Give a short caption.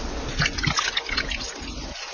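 Raw shrimp being swished by a gloved hand in a stainless steel bowl of salted water: soft, irregular splashing and dripping.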